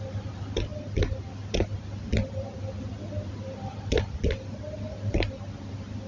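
Irregular, sharp key-press clicks, about seven of them, as a password is typed on a tablet's on-screen keyboard.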